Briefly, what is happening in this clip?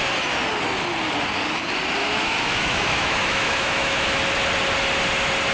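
A bus's rear-mounted diesel engine running and being revved.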